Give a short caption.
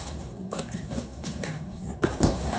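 Cardboard boxes and packaging being handled and opened by hand: irregular rustles, scrapes and sharp knocks and clatters.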